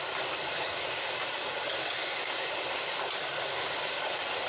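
Several Slot.it Ford GT40 slot cars lapping a plastic track: a steady whirring hiss of their small electric motors and tyres, with a few faint ticks.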